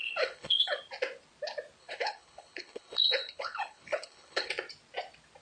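Senegal parrot giving a rapid string of short calls, about two to three a second, with a sharp high squeak about half a second in and a louder one just past the middle. These are its vocalisations while rubbing itself on its perch in hormonal breeding-season behaviour.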